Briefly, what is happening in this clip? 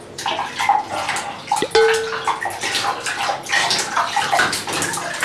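Water splashing and sloshing in a plastic bucket as it is scooped with a jug and splashed onto the face, in irregular splashes and drips.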